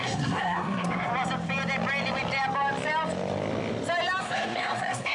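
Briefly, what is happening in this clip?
Speedway solo motorcycles racing around a dirt oval, their engines rising and falling in pitch again and again as the riders open and shut the throttle through the bends and down the straights.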